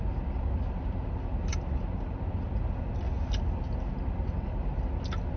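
Steady low rumble of a car cabin, with a few faint clicks about every two seconds from chewing a mouthful of burger.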